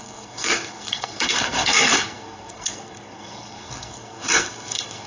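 Metal knife sawing through corned beef and scraping the ceramic plate beneath, with metal tongs clicking against the plate: several short scraping strokes, the loudest about one and a half seconds in and another cluster near the end.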